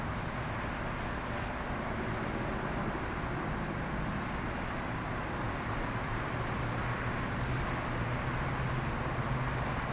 Fairfax, Lee Jackson Memorial Hwy, Road traffic
USA, Virginia, highway, road traffic, binaural